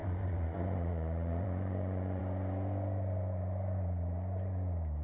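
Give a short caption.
UAZ-469 off-roader's engine pulling under load as it drives over ice and snow.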